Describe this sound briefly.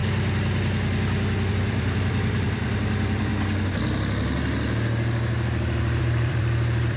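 GE GEK-class diesel-electric shunting locomotive No. 4011 running close by as it pulls passenger coaches, a steady low engine note.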